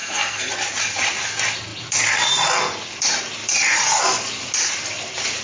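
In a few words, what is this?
frying pan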